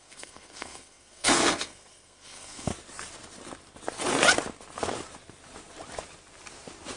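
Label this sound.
rustling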